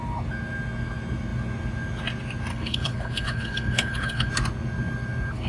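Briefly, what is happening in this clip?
Geeetech A10 3D printer running faintly while printing: its stepper motors whine at a steady pitch that jumps to a new note a couple of times as the moves change, over a low steady hum.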